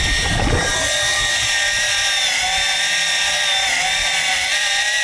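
Hydraulic chainsaw running and cutting into a wooden piling underwater, a steady whine that sags slightly in pitch midway as the diver leans into the cut. The chain is really dull.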